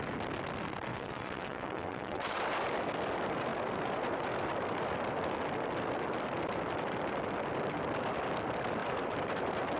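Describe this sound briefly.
Wind rushing over the microphone of a camera mounted outside a moving car, mixed with tyre and road noise.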